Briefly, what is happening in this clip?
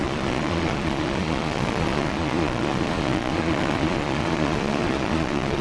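Heavy trucks' engines running: a steady noise with a constant low hum.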